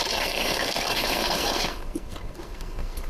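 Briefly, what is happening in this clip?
Close-miked mouth sounds of chewing jelly candy: many short wet clicks and crunches.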